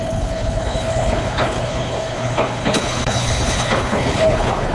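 Tools clinking against metal under a pickup truck: about five sharp metallic knocks over a steady whine, which stops about two and a half seconds in.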